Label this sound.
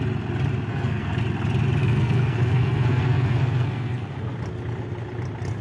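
tractor engine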